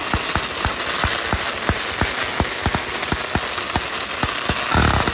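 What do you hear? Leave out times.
Fireworks barrage fired from directly overhead.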